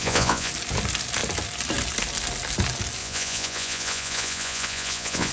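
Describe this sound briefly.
Cooked rice frying in oil in a hot frying pan, a steady sizzle, with scattered knocks and scrapes of a spoon as more rice is tipped in and stirred.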